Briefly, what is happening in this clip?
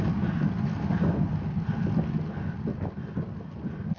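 Wind rushing over the microphone of a camera on a moving bicycle.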